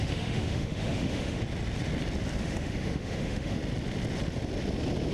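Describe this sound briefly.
Speed trike rolling fast on asphalt: heavy wind noise on the camera microphone mixed with the rumble of the wheels on the road.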